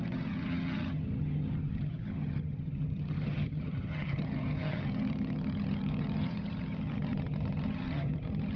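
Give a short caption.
Off-road dirt bike engine at race pace, recorded up close from a camera on the bike, its pitch rising and falling over and over as the throttle opens and closes. Rattle and scraping from the bike and the rough track run underneath.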